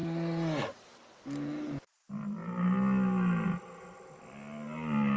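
Animal calls. First a low call held at one pitch, which falls away and ends about a second in, then a short call. After an abrupt cut about two seconds in come two longer, louder calls that rise and fall in pitch.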